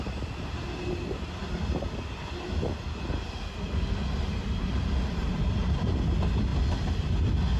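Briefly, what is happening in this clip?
Freight train of hopper wagons rolling past.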